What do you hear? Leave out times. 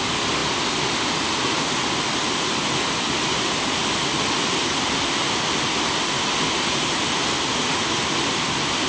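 Waterfall pouring down a rock face: a steady, unbroken rush of falling water.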